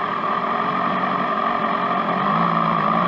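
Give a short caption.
Steady, muffled engine and wind noise from a BMW S1000RR's inline-four riding at low revs in slow traffic.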